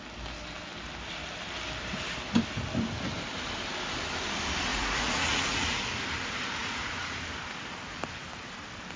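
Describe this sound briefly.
Steady rain falling.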